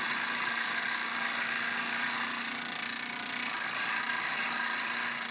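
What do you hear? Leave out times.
Excavator-mounted hydraulic telescopic drill rig (Morath TBT-AK33) running, its hammer drilling a self-drilling anchor, a loud steady mechanical noise.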